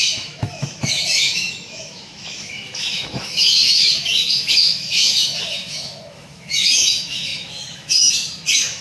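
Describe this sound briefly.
Young kittens mewing, many short high-pitched cries in quick succession, over a faint steady low hum.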